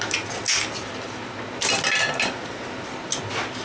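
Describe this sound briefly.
Small metal parts and a screwdriver clinking and tapping on a metal-topped workbench as garbage disposal parts are worked apart, in quick irregular clicks.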